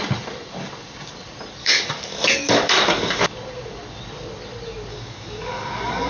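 A series of sharp clicks and taps from handling the wire and small tools, the loudest about one and a half seconds in. Near the end, a small computer power-supply cooling fan whirs up, its pitch rising and then holding steady as it starts turning on solar power once its wires are joined.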